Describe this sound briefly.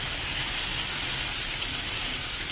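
KATO N-gauge 500 series Shinkansen model train running along the track.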